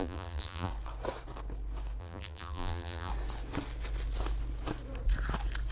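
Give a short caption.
Crunching and chewing of hard freezer ice coated in buckwheat, a steady run of small cracks and crackles.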